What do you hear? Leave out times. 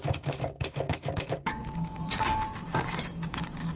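Pop-up toaster being loaded with bread.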